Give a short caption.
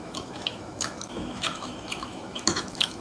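Close-up eating sounds: spicy instant noodles and boiled egg being chewed, with a metal fork clicking and scraping against the plate in repeated sharp clicks.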